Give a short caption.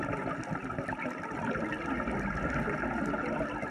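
A scuba diver breathing through a Mares regulator, heard underwater.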